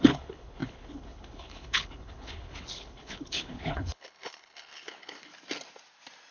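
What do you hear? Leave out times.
Scattered small clicks and rustles of camping gear being handled.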